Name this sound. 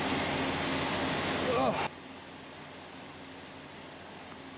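truck engine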